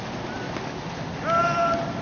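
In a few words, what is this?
drill commands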